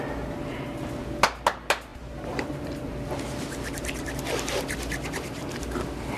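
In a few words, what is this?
room tone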